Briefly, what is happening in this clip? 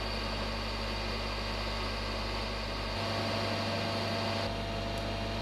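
Ural 4320 truck's diesel engine running steadily at idle while its hydraulic knuckle-boom crane is worked, a continuous hum with several steady higher tones over it.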